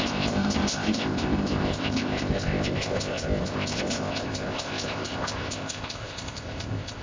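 EMD GP40-2 diesel locomotive, its turbocharged 16-cylinder 645 engine running with a steady low drone as it rolls slowly past, with a rapid, even clicking over it. The sound eases slightly near the end.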